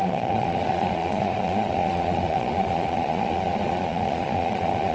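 Steady low rumble of room noise with a faint hiss, holding level throughout.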